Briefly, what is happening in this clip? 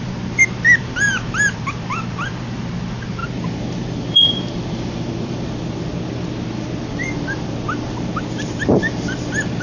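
Maltese puppies whimpering and yipping in several runs of short, high squeaks, over a steady low hum.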